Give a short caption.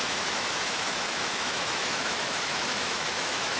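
Big whitewater rapid at high flow, around 46,000 to 63,000 cfs: a steady, dense rushing of crashing water that does not let up.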